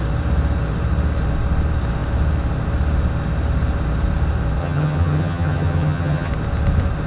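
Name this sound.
rumble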